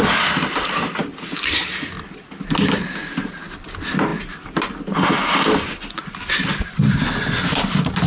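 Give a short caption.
Irregular clicks, knocks and scrapes of hands working metal parts, pipe and wiring inside a gas furnace cabinet.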